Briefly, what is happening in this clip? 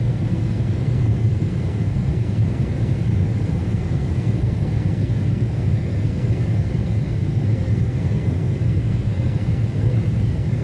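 Steady low rumble of a Boeing 747-8 airliner on final approach, heard inside the passenger cabin, with a faint steady whine above it.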